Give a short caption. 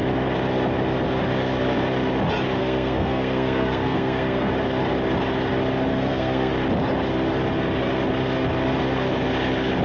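A motorboat's engine running steadily at a constant cruising speed, one even drone with no change in pitch or loudness.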